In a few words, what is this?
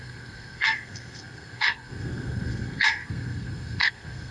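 ticking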